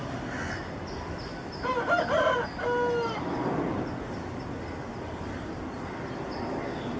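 A rooster crows once, about one and a half seconds in: a wavering first part, then a held note that falls away, over a steady background rumble.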